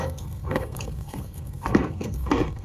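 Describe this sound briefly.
Close-miked biting and chewing of a dry, crumbly white block.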